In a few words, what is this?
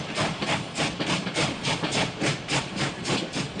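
steam locomotive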